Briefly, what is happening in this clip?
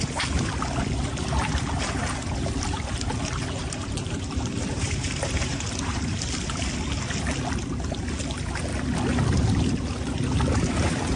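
Seawater lapping and trickling, with a steady low rumble underneath.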